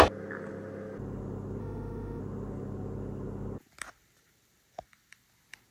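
Front-loading washing machine drum churning and sloshing, with rapid clicks, for about a second before it cuts off. It gives way to a steady low rushing noise until just past halfway, then near silence with a few faint ticks.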